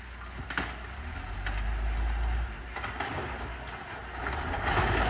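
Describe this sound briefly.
A backhoe's diesel engine rumbles in repeated surges, with a few sharp knocks.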